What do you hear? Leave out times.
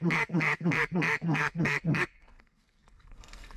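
Mallard duck call blown close by.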